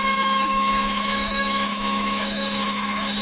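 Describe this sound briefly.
Electric angle grinder grinding the steel edge of a truck door: a steady whine that breaks off several times and falls in pitch each time the disc bites back into the metal, over a steady electrical hum.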